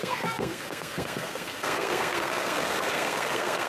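Steady hiss of water, like rain or a running stream, starting abruptly about two seconds in. Before it, short voice sounds and a few sharp clicks.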